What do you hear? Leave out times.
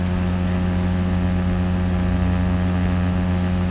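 Steady low electrical hum made of several even tones.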